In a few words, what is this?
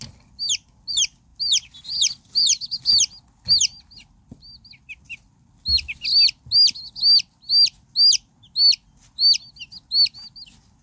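chick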